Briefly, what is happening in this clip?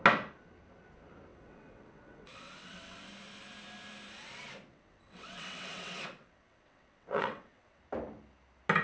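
Cordless drill driving a screw into pine in two runs.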